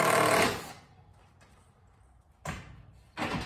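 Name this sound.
impact driver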